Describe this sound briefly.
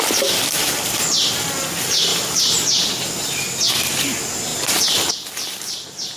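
Forest ambience.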